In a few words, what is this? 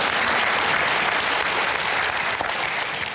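applause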